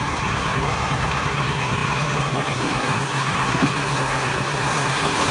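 Tractor engine running steadily while powering a corn-picking harvester, getting louder near the end as the hopper tips up to dump the picked cobs.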